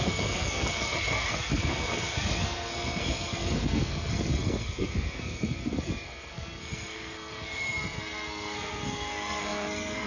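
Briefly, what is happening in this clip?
Radio-controlled scale MD 500 helicopter on an Align T-Rex 600 frame flying, with the steady whine of its drivetrain and the chop of its rotor.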